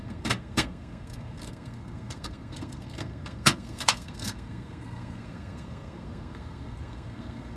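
A few sharp metallic clicks from keys at the lock of a pickup truck's diamond-plate bed toolbox: two about half a second in and three more around three and a half to four and a half seconds in. Under them runs a steady low rumble of city traffic.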